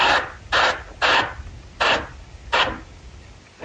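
Airbrush spraying in five short hissing bursts, about half a second apart.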